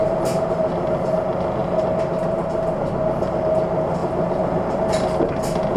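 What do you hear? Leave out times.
Cabin sound of a Hino Blue Ribbon II city bus with its diesel engine and drivetrain running, a steady high whine over the engine note.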